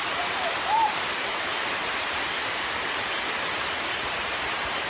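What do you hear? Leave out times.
Steady rush of a rocky stream.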